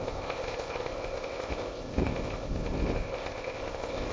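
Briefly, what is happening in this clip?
Longboard wheels rolling fast over asphalt: a steady, rough rumble, with wind buffeting the microphone.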